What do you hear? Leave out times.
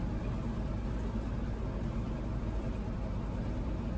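Gleaner F2 combine running steadily while harvesting corn, heard from inside the cab: a continuous engine and threshing drone.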